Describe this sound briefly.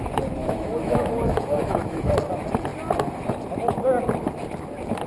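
Footsteps of several people in boots walking on a concrete road, as irregular light steps, with faint voices in the distance.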